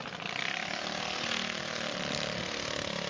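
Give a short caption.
Small go-kart engine buzzing, its pitch rising and falling as the kart speeds up and slows.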